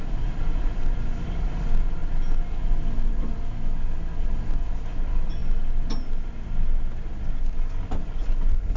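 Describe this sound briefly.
Mercedes-Benz Unimog engine and drivetrain droning steadily while driving, heard from inside the cab, with a few sharp knocks and rattles from the cab over the rough track.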